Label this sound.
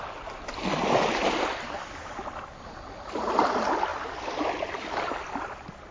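sea waves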